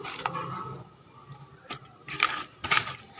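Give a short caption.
Hands mixing raw chicken pieces in a wet spice paste, making a series of irregular squelches and rustles.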